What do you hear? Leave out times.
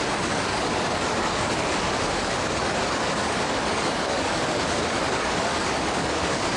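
Fast, swollen river in spate rushing past, a steady unbroken noise of turbulent whitewater.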